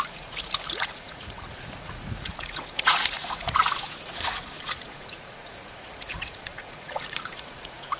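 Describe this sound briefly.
Hands and bare feet moving through shallow muddy water.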